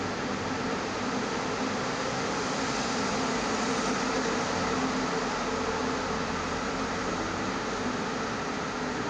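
Steady drone of cars driving at an even pace through a road tunnel, heard from inside a following car: road and engine noise with no revving.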